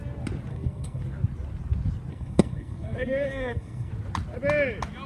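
A pitched baseball smacks once, sharply, into a catcher's leather mitt a little over two seconds in. Two short shouted calls follow.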